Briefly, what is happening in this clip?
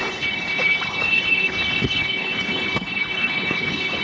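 Floodwater washing across a road, with wind on the microphone.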